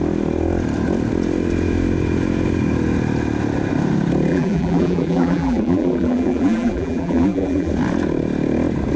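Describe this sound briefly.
450 dirt bike engine being ridden, its revs rising and falling with the throttle.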